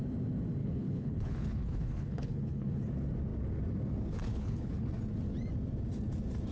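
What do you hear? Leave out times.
Airbus A330-200 cabin noise: a loud, steady low rumble of the airliner in motion.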